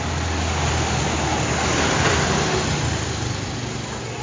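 A motor vehicle passing close by on the street, its sound swelling to a peak about halfway through and then fading, over a steady low engine hum.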